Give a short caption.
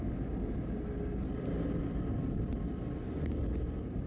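Steady low rumble of engine and tyre noise heard from inside a moving car.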